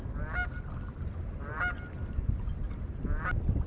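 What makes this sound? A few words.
goose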